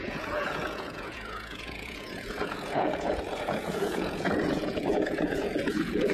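Giant Reign E+ electric mountain bike riding down a dirt forest singletrack: steady rolling noise from the tyres and bike, with frequent knocks and rattles over bumps, louder from about two and a half seconds in.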